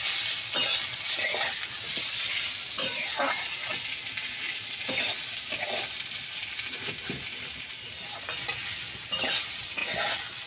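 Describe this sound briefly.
Bitter gourd, potato and onion frying in mustard oil in a metal wok, with a steady sizzle. A metal spatula stirs the pieces and scrapes the pan in irregular strokes as the vegetables are sautéed dry with the spices.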